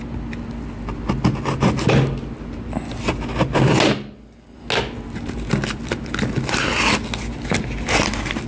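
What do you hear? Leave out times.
A heavily taped cardboard box being cut and torn open by hand with a knife: crackling and tearing of packing tape and cardboard, broken by several sharp knocks of the box against a glass tabletop.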